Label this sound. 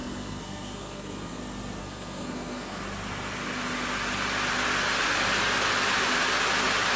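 traffic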